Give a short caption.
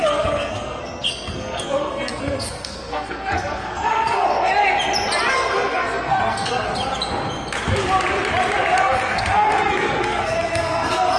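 Live basketball game sound in a large, echoing gym: the ball bouncing on the hardwood court amid players' and spectators' voices.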